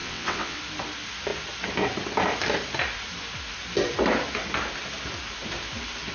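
Cabbage and bean sprouts cooking in a wok: a steady sizzle, with louder bursts of crackle about two seconds and four seconds in.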